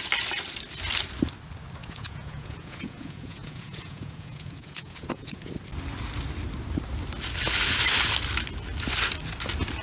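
Twig-and-leaf fire catching alight: scattered sharp crackles and pops from burning dry sticks, with a rushing hiss near the start and again about three-quarters through as the flames flare up.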